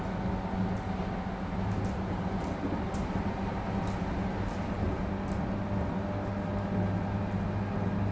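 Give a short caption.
Interior running sound of a JR West 221 series electric train with MT64 traction motors, heard from inside a motor car at speed: a steady low rumble and hum with faint motor tones slowly drifting in pitch, growing slightly louder. Air-conditioning noise and light rattles from the doors sit in the mix.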